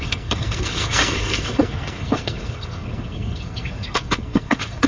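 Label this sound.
circular saw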